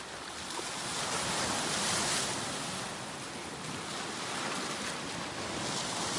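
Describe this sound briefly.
Ocean surf: waves breaking and washing in.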